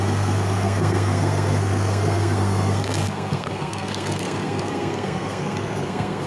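Water at a rolling boil bubbling in a steel pot on an induction cooktop, with a low steady hum that drops away about three seconds in.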